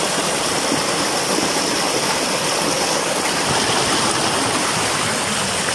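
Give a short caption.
Water falling over rocks in a small waterfall, a steady loud rushing splash.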